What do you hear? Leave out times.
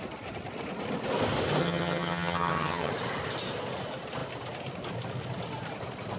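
Small roller coaster train running along its track.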